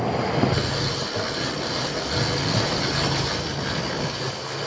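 Sailing yacht under way on its engine: a steady engine drone with water rushing along the hull and wind noise on the microphone.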